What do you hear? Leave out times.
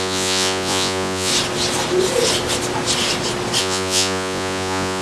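A round watercolor brush working blue paint, from the pan set and across watercolor paper, in a series of short, soft, scratchy strokes.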